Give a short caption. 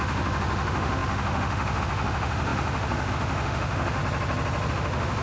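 A sailboat's auxiliary engine running steadily under motor, with a fast, even pulse.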